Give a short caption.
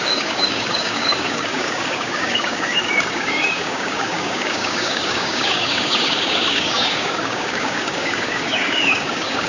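Running stream: a steady trickling rush of water.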